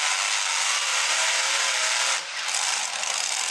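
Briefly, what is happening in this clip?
Multi-engine modified pulling tractor under full throttle dragging the weight sled down the track, a loud, steady engine roar.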